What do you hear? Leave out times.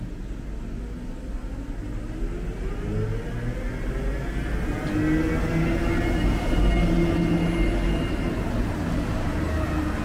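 A city bus driving past along with street traffic, its motor's whine rising in pitch as it approaches and falling away as it passes, with a car following close behind.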